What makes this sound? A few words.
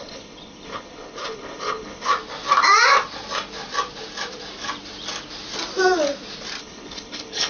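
fabric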